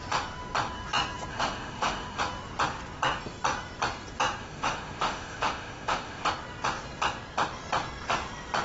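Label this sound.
golf ball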